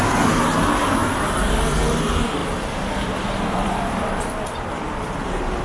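City street traffic: motor vehicles running past, with a steady rumble of engines and tyres.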